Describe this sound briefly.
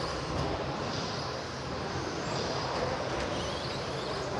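Electric 1/10-scale stadium trucks with 13.5-turn brushless motors racing on carpet: high motor whines rise and fall as the trucks accelerate and pass, over the steady noise of a large hall.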